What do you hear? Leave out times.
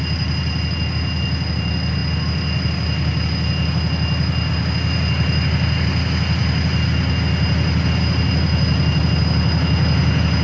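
Low drone of an approaching 2TE10L twin-section diesel locomotive's two-stroke engines, growing steadily louder as it nears, with a steady high-pitched whine above it.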